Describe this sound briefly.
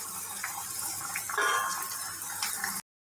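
Semolina tipped from a steel cup into a pan of simmering jackfruit pulp.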